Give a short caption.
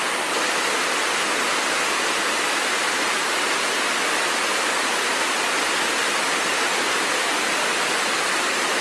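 Steady rushing of a waterfall cascading over rocks: a dense, even hiss of falling water with little deep rumble.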